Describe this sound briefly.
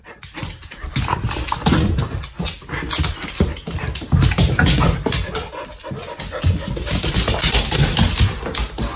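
Two dogs play-fighting on a hard floor: bodies scuffling and claws clicking and scrabbling in quick, irregular runs.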